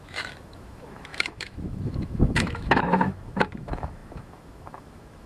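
Dry sticks crunching and snapping close to the microphone as someone handles firewood or steps among it, with scattered clicks and a louder cluster of crunching about one and a half to three and a half seconds in.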